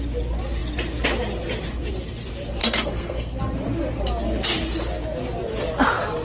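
A small ceramic bowl clinking against other dishes as it is set back on a shelf: one sharp clink about three seconds in, then a couple of lighter knocks, over a low steady hum.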